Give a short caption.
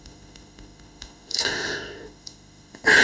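A man breathing close to the microphone.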